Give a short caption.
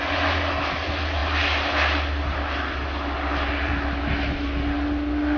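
Twin-turboprop commuter airliner landing: a steady propeller drone over a low engine rumble.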